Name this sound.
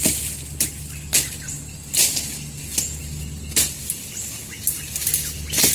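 twigs snapping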